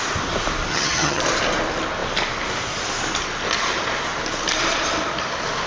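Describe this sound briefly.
Hockey game in play: a steady scraping hiss of skates, with frequent sharp clacks of sticks and puck.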